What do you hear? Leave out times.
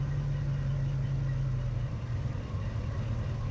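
International Scout V8 idling steadily at operating temperature.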